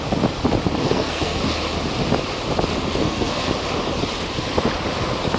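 Wind buffeting the microphone over the wash of waves and water along the hull of a fishing boat trolling offshore, with a few light knocks scattered through it.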